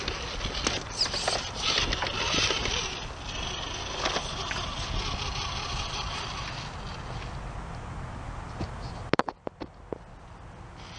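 Axial SCX10 radio-controlled rock crawler's electric motor and gears whining as it climbs over rock and a wooden plank ramp, over a steady low rumble. The sound drops away abruptly about nine seconds in and rises again near the end.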